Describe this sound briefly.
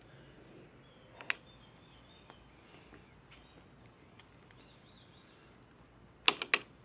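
Sparse, short clicks and taps of an Allen wrench working a clamp bolt on a truck bed-cover rail as it is tightened.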